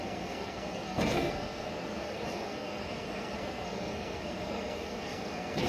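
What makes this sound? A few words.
knock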